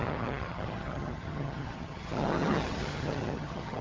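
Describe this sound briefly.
Wind buffeting the microphone over small surf waves washing onto a sandy beach.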